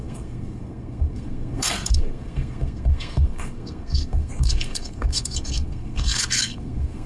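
Stylus tapping and scratching on a tablet computer's screen while handwriting, a string of irregular clicks and short scrapes with low knocks, the sharpest click about one and a half seconds in and a longer scrape near the end.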